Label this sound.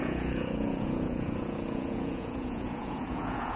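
vehicle engine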